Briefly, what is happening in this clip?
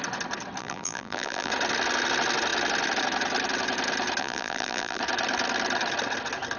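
Electric Singer 99K sewing machine stitching through fabric, its motor and needle mechanism running steadily.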